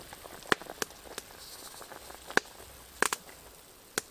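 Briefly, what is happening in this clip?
Wood fire crackling and popping with sharp, irregular snaps under a wok of broth simmering with steady bubbling.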